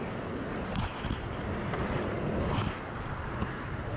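Whitewater rapids rushing loudly around a kayak, a dense steady roar of churning water, with a few paddle splashes and wind buffeting the microphone.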